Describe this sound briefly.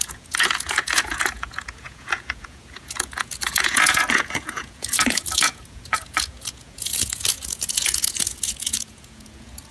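Chunky gold-tone metal chain necklace with black links and spikes being turned over in the hands: the links clink and jangle in irregular bursts with short pauses between.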